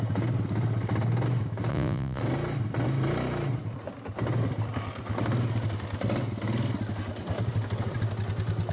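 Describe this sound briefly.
ATV engine running under way, a steady low engine note with frequent knocks and rattles from the machine.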